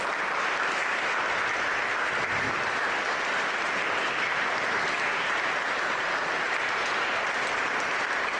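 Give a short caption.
Audience applauding, a dense, steady clapping from a large crowd.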